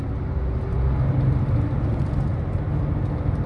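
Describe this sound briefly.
City bus running along the road, heard from inside: a steady low rumble of engine and road noise, with a faint whine rising in pitch at times as it picks up speed.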